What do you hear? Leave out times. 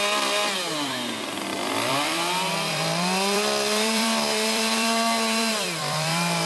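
Chainsaw cutting into a wooden carving, the engine revved up and let back down again and again.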